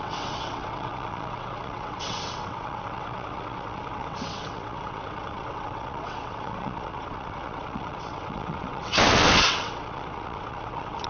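Engine of a boat-launching trailer running steadily, with short hisses about every two seconds and one loud burst of hiss about nine and a half seconds in.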